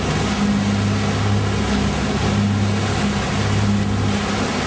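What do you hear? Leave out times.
A boat's engine running steadily under way, a low hum, over a constant rush of wind and water.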